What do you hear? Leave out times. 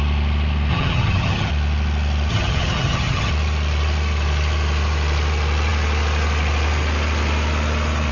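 John Deere tractor's diesel engine running steadily at working speed in the field.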